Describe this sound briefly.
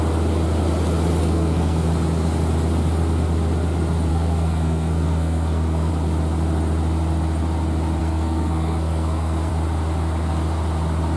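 Diesel engine of a Scania P380 heavy tractor unit pulling a crane-laden lowbed trailer slowly uphill, a steady loud drone with no change in pitch.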